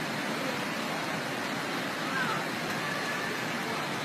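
Fast-flowing brown floodwater rushing over a river crossing, a steady, even noise with faint voices in the background.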